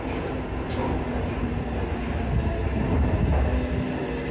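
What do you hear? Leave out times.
Yokohama Municipal Subway 3000N-series train pulling into an underground platform: wheels rumbling on the rails.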